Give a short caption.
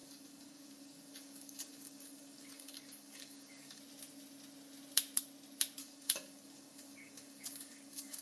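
Scattered knocks and clinks of a silver pomfret and wet hands against a stainless steel basin of water.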